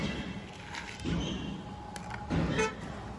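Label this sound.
vehicle horn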